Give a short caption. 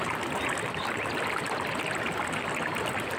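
Mountain stream flowing and babbling steadily over rocks, an even rushing trickle with no pauses.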